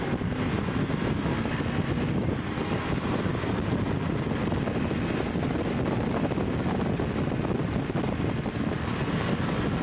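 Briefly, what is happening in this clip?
1994 Honda VFR750F motorcycle's V4 engine running steadily while riding, mixed with heavy wind buffeting on the onboard camera's microphone.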